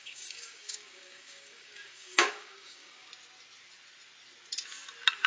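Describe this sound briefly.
Stainless steel hand-held garlic press being worked: a series of metallic clicks and clinks as the handles open and close, with crackly squeezing bursts as garlic cloves are forced through.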